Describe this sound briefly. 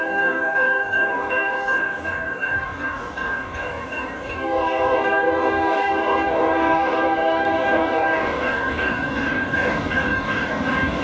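Railway crossing bell ringing with a steady, regular pulse.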